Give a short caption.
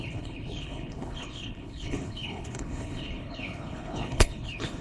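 Chicks peeping in quick, repeated falling chirps.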